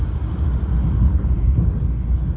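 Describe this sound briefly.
Steady low rumble of a car in motion, heard from inside the cabin: engine and road noise.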